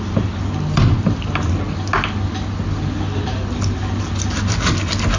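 A broad-bladed kitchen knife cutting raw beef into smaller pieces on a wooden chopping board: a few sharp knocks of the blade on the board, the loudest about half a second in, with quieter slicing and handling of the meat between.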